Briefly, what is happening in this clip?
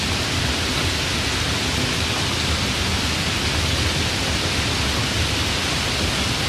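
Steady rainfall, an even hiss without breaks or pauses.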